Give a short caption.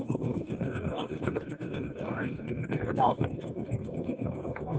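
A steady low motor rumble with people's voices talking over it now and then.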